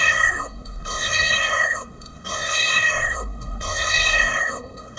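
A cat meowing: the same long, drawn-out meow repeated about five times at even intervals, each call rising at the start and falling away at the end.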